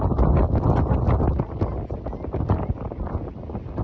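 Strong hurricane wind buffeting the phone's microphone in loud, gusting rumbles, strongest about a second in.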